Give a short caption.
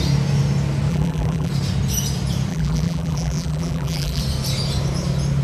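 A steady low mechanical hum runs throughout.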